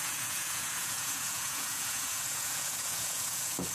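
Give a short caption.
Potato curry sizzling and bubbling in a pan on a gas burner: a steady hiss, broken by eight or so sharp pops.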